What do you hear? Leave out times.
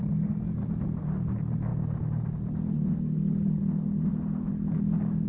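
Motorcycle engine running under way, heard from the ridden bike itself.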